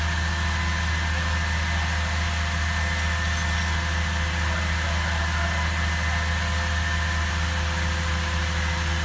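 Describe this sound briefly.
A fire truck's diesel engine running steadily: a constant, loud low drone with a few faint steady tones above it.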